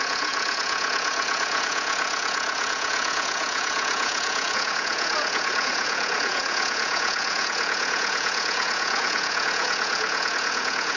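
Old wooden threshing machine running steadily: a constant mechanical whirr with a steady high hum through it.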